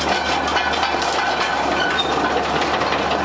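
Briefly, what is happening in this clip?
Hitachi hydraulic excavator's diesel engine running steadily under load while the machine swings and travels, with clanking and clatter from its steel tracks and undercarriage.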